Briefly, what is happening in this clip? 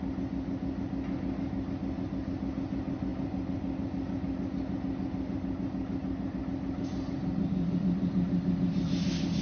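Diesel engine of a Sri Lanka Railways Class M10A locomotive idling with a steady low drone.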